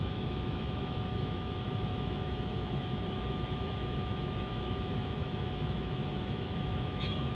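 Jet airliner cabin noise on approach: a steady rush of engines and airflow with two steady whining tones running through it. A brief high chirp sounds about six and a half seconds in.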